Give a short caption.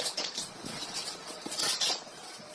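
Black plastic wrapping crinkling and packing tape tearing as a parcel is cut and pulled open by hand, in irregular short rustles.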